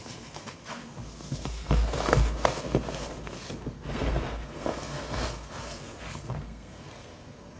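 Compressed baking soda being crushed in the hands: a dense crunching crackle, with a soft hiss as the powder streams out between the fingers. It is loudest about two seconds in and fades near the end.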